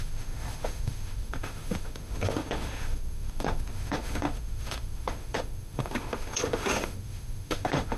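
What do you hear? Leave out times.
A cardboard box being handled and opened by hand: a run of short scrapes, taps and rustles.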